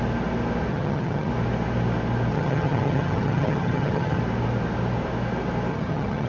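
Steady low hum with an even hiss underneath, unchanging throughout.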